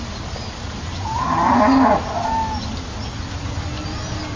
Märkische Schweiz, Dinosaurs roaring
Early that morning a prehistoric atavism woke me up. Dinosaurs, right here, out on the meadows.
Müncheberg, Germany